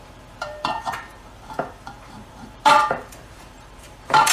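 Steel ring gear and flexplate clinking and clanking against the crankshaft flange and locking tool as they are worked into place on a Nissan VK45DE V8: a few light ringing clinks in the first second, a louder clank about three seconds in, and a louder run of clanks near the end.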